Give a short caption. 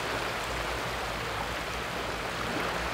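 Small waves washing in over a shallow sandy beach on an incoming tide.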